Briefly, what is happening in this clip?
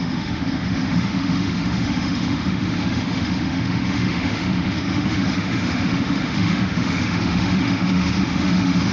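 Steady low vehicle rumble with an even hiss, heard from inside a car's cabin as a freight train of covered grain hopper cars rolls past.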